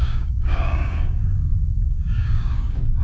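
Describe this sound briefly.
Heavy breathing and scuffing of a man crawling over rocky ground in a crawlspace.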